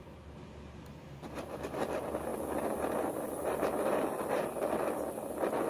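Vehicle driving noise: a steady rush of road and wind noise that swells about a second in and stays loud.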